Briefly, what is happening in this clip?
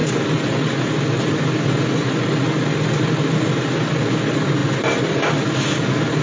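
A ladle and utensils clinking against a stainless steel soup pot and a bowl over a steady low hum.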